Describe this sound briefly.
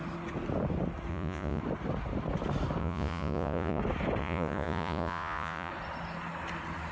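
Road traffic on a street alongside.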